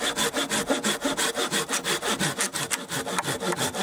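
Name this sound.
hand saw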